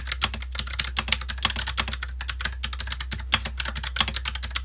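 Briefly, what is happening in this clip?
Continuous fast typing on an Akko World Tour Tokyo mechanical keyboard fitted with Akko Orange switches: a dense, irregular run of key clacks.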